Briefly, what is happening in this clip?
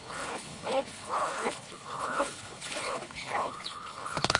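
Newborn puppies whimpering and squeaking while nursing.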